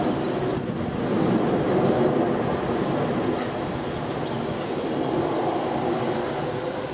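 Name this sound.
jet engine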